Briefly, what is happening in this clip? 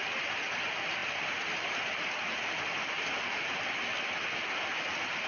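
Heavy rain pouring down steadily onto open ground, a dense, even hiss that neither builds nor eases.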